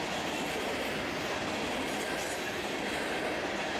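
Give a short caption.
Union Pacific grain train of covered hopper cars passing at speed: a steady rumble and clatter of steel wheels on rail, with brief high wheel squeals now and then.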